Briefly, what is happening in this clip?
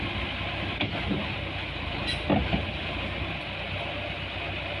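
Diesel engine of a small crawler bulldozer running as the machine crawls down off the back of a flatbed truck, with a pulsing low rumble.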